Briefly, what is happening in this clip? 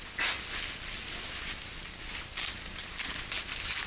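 Wild boar rooting and trampling in dry leaf litter: irregular rustles, crackles and sharp snaps, over a steady hiss.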